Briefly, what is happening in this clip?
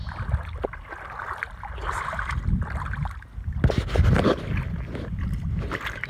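A dog wading through shallow muddy water, splashing and sloshing irregularly.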